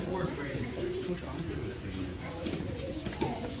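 Indistinct voices of children and a coach talking in the background, with one called word from the coach at the start.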